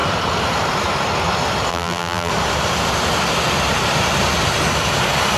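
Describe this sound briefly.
Steady rumble of an approaching freight train led by a GE ES44AC diesel locomotive.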